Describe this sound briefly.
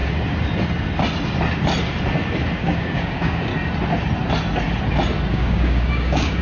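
Tezgam Express passenger coaches rolling past at low speed, their wheels rumbling and clanking irregularly over the rail joints.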